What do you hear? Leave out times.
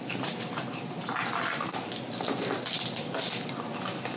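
Close-miked eating at a table: chewing and lip smacking, with scattered sharp clicks and clinks of crab shells and utensils against plates.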